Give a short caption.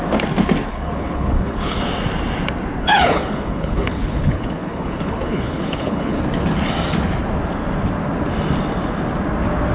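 Wind and road noise on an action camera's microphone while riding a bicycle through city traffic: a steady low rumble with a few brief, sharp higher sounds over it.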